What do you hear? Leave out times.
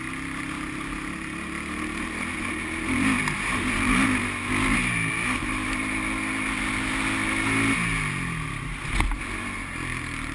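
Sport quad's engine revving up and down as it is ridden around a dirt motocross track, recorded onboard, with the pitch climbing and dropping through each corner. Several sharp knocks.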